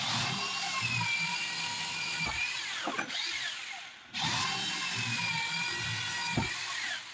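Corded electric hand drill boring into a wooden door, run in two bursts of about three seconds with a short pause between them; the motor's whine sags a little under load and falls in pitch as it winds down at the end of each burst.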